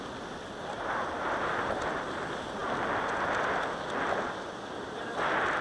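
Surf washing up the beach mixed with wind: a steady hiss that swells and fades about four times.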